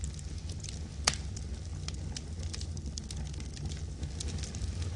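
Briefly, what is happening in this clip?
A wood fire crackling: irregular sharp pops and snaps over a steady low rumble.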